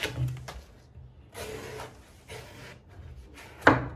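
Kitchen knife slicing through the fibrous husk of a palm fruit on a wooden cutting board: several short rasping cuts, then a sharp knock just before the end as the blade cuts through onto the board.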